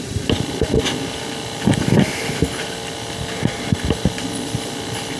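Red-bellied woodpecker pecking at the dead wood of a snag while excavating a nest hole: about a dozen sharp, irregular knocks, some in quick pairs.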